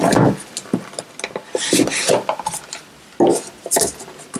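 Hands opening a small cardboard game box on a wooden table: the lid rubbing and scraping as it comes off, with light knocks and paper handling in short irregular bursts.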